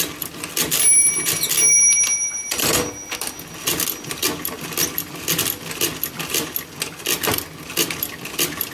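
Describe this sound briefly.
Facit C1-13 hand-cranked pinwheel mechanical calculator working through a long division: the crank turns and keys give steady clicking and rattling.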